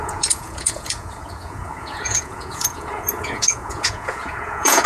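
Scattered light metallic clicks and clinks of cylinder head bolts and their washers being pulled from the head and handled, with a louder metal clatter near the end.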